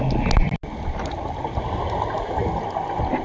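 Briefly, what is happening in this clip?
Underwater sound of a scuba dive: the diver's regulator breathing, with exhaled bubbles gurgling and hissing in bursts.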